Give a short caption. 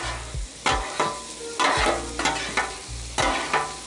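Metal spatulas scraping and clacking against a steel flat-top griddle.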